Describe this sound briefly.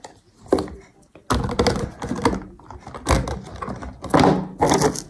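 Fidget toys being handled and set down on a wooden tabletop: a run of soft thunks and knocks at uneven intervals.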